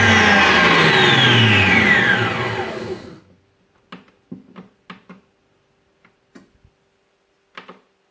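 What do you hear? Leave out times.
Taurus Mycook 1.6 kitchen robot's blade motor whirring in separate runs.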